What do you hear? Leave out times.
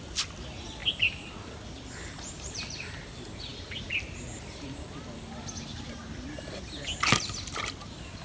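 Scattered short bird chirps over a steady background hiss.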